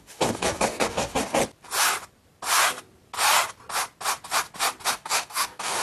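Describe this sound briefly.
Repeated rubbing strokes on a rough surface.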